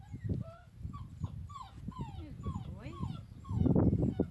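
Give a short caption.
A six-week-old tricolour basset hound puppy whining in a run of short, high-pitched cries that bend up and down.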